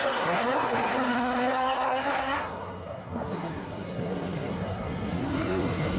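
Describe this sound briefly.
Nissan S13 drift car's SR20 four-cylinder engine revving hard and falling back over and over through a drift run, with tyres squealing.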